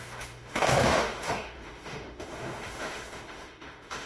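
Packing tape on a cardboard shipping box being cut and pulled open: one short, loud scrape about half a second in, then faint rustling and small clicks of cardboard being handled. The boxes are heavily taped and hard to open.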